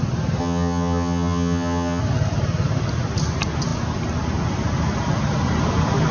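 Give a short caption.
Road traffic passing.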